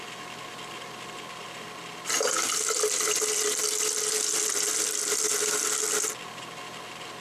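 Restroom sink tap running onto hands for about four seconds, a hiss of water with a steady tone under it, switching on about two seconds in and cutting off sharply.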